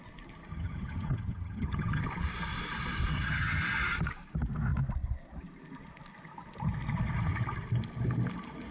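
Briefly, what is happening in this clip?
Underwater sound of a scuba diver breathing through a regulator.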